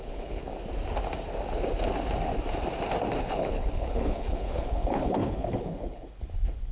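A plastic sled loaded with split firewood dragged over snow, a steady scraping hiss, with a few knocks from the load about five seconds in; the sliding stops near the end.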